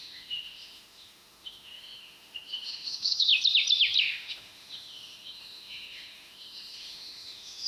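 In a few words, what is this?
bird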